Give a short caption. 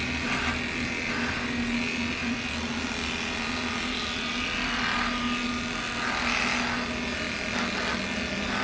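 Electric pet grooming clippers running with a steady hum as they shave a pug cross's coat down.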